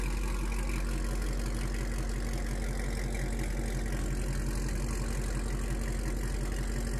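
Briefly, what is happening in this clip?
A C7 Corvette's 6.2-litre V8 running at a steady cruise, a loud, even low drone.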